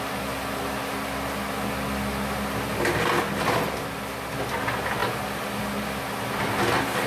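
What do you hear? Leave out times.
Collapsible wooden workbench being folded.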